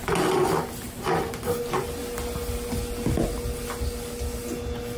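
Metal bar-stool leg frame being lifted and turned over by hand: a short rattle, then a few separate knocks about a second apart, over a faint steady hum.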